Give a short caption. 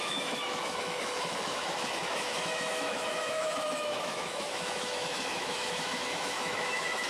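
Trains running on parallel tracks, their wheels clacking over the rail joints and growing steadily louder as they draw near. Long horn tones sound over the rumble.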